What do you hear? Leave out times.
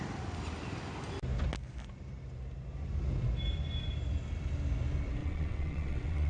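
Road traffic.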